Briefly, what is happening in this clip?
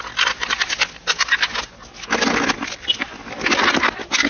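Irregular clicks, knocks and scrapes of metal parts and hand tools being handled as a steel lawn mower deck is reassembled, with brackets and wheels fitted and bolts driven.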